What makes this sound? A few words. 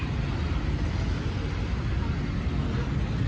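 road traffic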